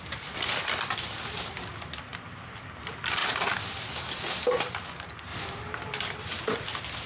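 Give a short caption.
Plastic packaging rustling and crinkling as store goods are handled and sorted.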